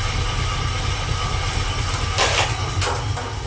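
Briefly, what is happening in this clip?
Road bicycle spinning on indoor rollers: a steady low rumble and whir from the tyres turning the roller drums.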